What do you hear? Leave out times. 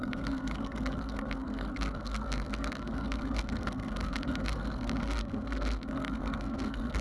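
Steady loud wind rush and low rumble on an action camera's microphone while riding a mountain bike along a wet paved road in the rain.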